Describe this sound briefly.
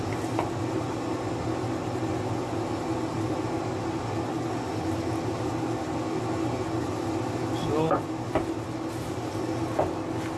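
A gloved hand mixing raw chicken wings in a plastic bowl, with a few short sharp knocks against the bowl, over a steady mechanical hum.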